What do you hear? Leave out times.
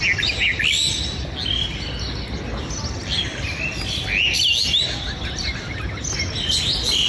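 Small birds chirping.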